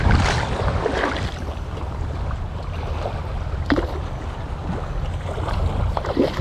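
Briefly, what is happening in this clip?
Wind buffeting the microphone over shallow seawater lapping on a rocky shore.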